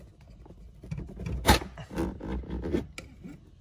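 Wires being dragged up through car carpet with a flexible grabber tool: rustling and scraping against the carpet, with a sharp snap about one and a half seconds in.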